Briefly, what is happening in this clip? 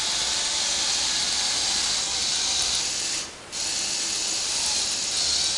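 Lego Technic Power Functions electric motors whirring through plastic gears.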